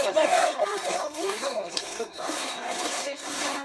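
Two-man crosscut saw cutting through a log on a wooden sawhorse, pulled back and forth in an even rhythm of about two to three rasping strokes a second.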